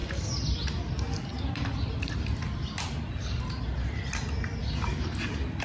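Bare hands rubbing a wet masala paste into whole raw pomfret on a plate: soft wet squelches and sticky clicks at irregular moments, over a steady low background rumble.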